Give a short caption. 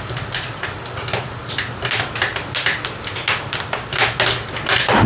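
Wood fire crackling inside a wood stove.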